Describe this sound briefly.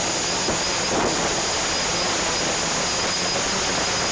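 Loud, steady machine drone.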